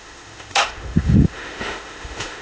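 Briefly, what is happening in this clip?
Scattered handling noises of someone moving through a dark room with the camera.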